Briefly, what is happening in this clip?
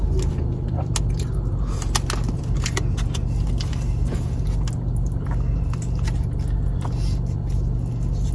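Close mouth sounds of a man eating spaghetti: chewing, sucking in noodles and small wet clicks and smacks, scattered through the whole stretch over a steady low rumble.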